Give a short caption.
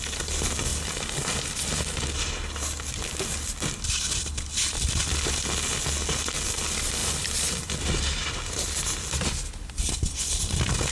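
Reformed blocks of iron oxide powder and cornstarch being crushed and crumbled, a continuous dry crackling and crunching with a few sharper cracks.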